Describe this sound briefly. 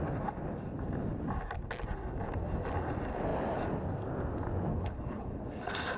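Wind buffeting the microphone of a camera mounted on a tandem paraglider in flight, a loud, steady rushing rumble.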